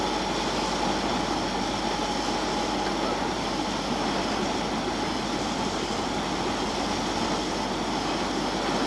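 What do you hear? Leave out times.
Silage baler-wrapper running steadily as a round bale turns on its rollers and is wrapped in stretch film.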